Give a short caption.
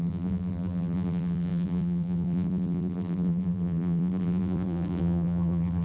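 Subaru flat-four engine running under load, heard from inside the cabin while driving over a rough dirt field, with scattered knocks and rattles from the body as it hits bumps.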